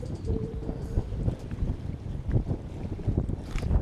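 Strong wind buffeting the microphone in uneven gusts, with choppy water in the background.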